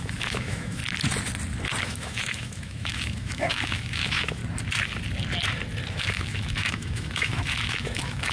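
Footsteps of a person walking at a steady pace on asphalt and grass, about one step every two-thirds of a second.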